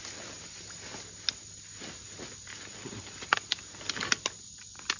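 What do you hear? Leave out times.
Steady high-pitched insect drone.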